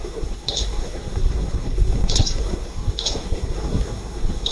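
Computer mouse clicking: four separate sharp press-and-release clicks spread over a few seconds, over a faint low hum.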